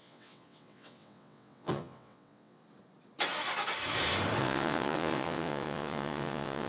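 Pickup truck's driver door thumps shut about one and a half seconds in. About a second and a half later the engine starts suddenly and keeps running at a steady idle.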